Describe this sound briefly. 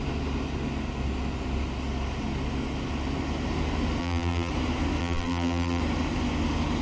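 Diesel engine of an Escorts F17 pick-and-carry crane running as the crane moves closer.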